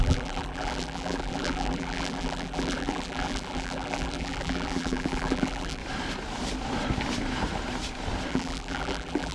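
Mountain bike rolling along a dirt trail: steady tyre and trail noise with a run of light rattling clicks, and a thump about a third of a second in as the bike hits a bump.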